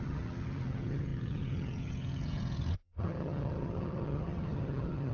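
Steady road traffic noise with a heavy low rumble, heard while riding along a highway. The sound cuts out completely for a moment about two and a half seconds in.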